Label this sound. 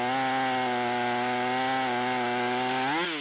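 chainsaw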